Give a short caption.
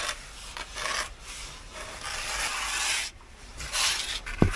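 A small hand scraper spreading sealing paste on a plastered wall: a string of short scraping strokes.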